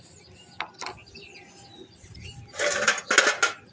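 Mosquito netting over potted strawberry plants being handled: two light clicks about a second in, then a loud rustle near three seconds.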